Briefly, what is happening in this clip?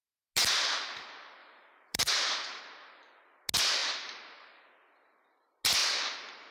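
Hi-Point 995TS 9mm semi-automatic carbine firing.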